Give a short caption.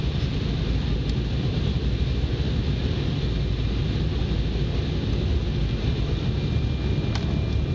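Cabin noise of an Embraer 190 during landing and rollout, heard at a window seat over the wing: a steady, loud rumble from its General Electric CF34 turbofan engines and the airflow, with thin, steady engine whines.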